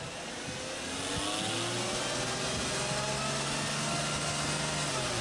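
Subaru Legacy B4 3.0R spec.B's 3.0-litre flat-six revved with the car standing, heard from behind at the twin exhaust tips. The engine speed climbs over about a second and a half, is held steady for about four seconds, then drops back near the end.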